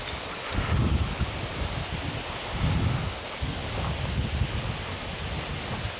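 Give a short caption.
Outdoor background noise in a grass field.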